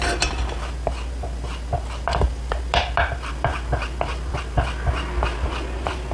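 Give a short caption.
Kitchen knife slicing blanched cuttlefish into thin strips on a wooden cutting board: a long run of irregular light knife taps on the board, some sharper than others.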